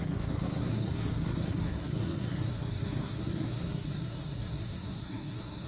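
A road vehicle's low engine rumble, fading slowly as it moves away.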